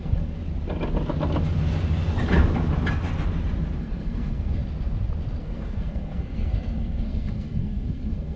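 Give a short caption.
Doppelmayr detachable chairlift with DS grips, heard from a riding chair: a steady low rumble with wind on the microphone.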